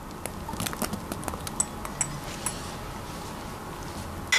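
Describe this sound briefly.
Diced red and green bell peppers tipped into a glass bowl of pancake batter: a run of light patters and taps.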